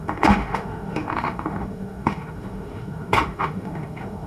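A few small, sharp clicks and light scrapes of a metal tool and fingers working the tiny antenna cable connectors loose on a circuit board. The loudest click comes about half a second in.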